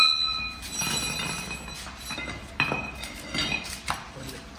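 A sharp metal clank that rings on briefly, then a second, lighter ringing clink about three seconds in, with smaller knocks between: steel tools and parts being handled during work on a tractor's wheels.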